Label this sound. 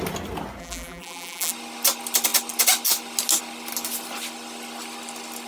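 ratchet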